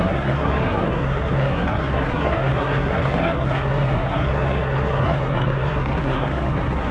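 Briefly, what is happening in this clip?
Fordson Super Major tractor's four-cylinder diesel engine running loud and steady at an even speed while the tractor is driven along.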